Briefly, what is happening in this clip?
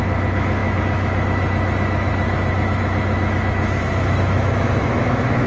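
DB class 218 diesel-hydraulic locomotive idling.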